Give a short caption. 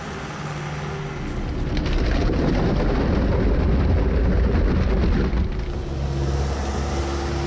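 A farm machine's engine running steadily while scraping manure along concrete barn alleys.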